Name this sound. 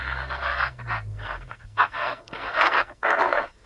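handling noise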